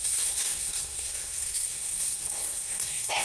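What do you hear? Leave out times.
Sliced onions and tomato frying in hot oil in a metal wok.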